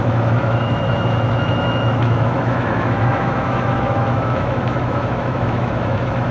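A horror film's hushed ambient soundtrack: a steady low hum with a few faint, thin, high tones drifting in and out.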